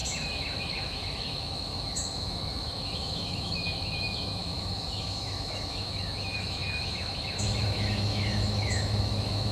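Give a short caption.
Woodland ambience: a steady high insect drone.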